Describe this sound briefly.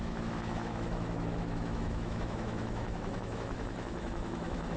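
Turbine helicopters in flight. First a Bell UH-1-type helicopter runs steadily at lift-off, its two-blade rotor and turbine making one even, pitched sound.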